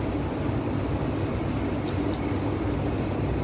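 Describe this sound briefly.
Steady low background rumble.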